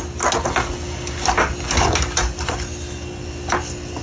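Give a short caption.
Irregular light clicks and knocks from hands handling the fuel pump module and its lines at the top of the fuel tank, over a steady low hum.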